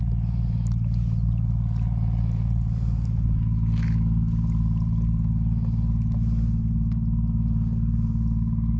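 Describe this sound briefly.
A steady, low engine drone that holds constant throughout, with a few brief scrapes and rustles over it.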